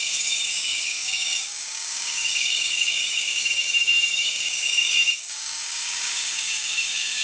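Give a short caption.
Angle grinder with a cut-off disc slicing through the steel shell of an empty propane tank: a steady, loud, high grinding whine.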